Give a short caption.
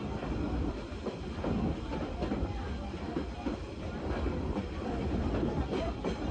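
Metre-gauge heritage train carriages running along the track, heard from an open carriage platform: a steady rumble of the wheels on the rails, with irregular clicks and knocks from the rail joints.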